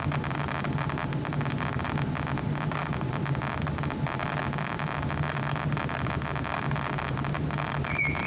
Boulevard Armand Duportal, Toulouse, France - Loud speaker crackling
Drone air conditioner, crackling on the loud speaker, bird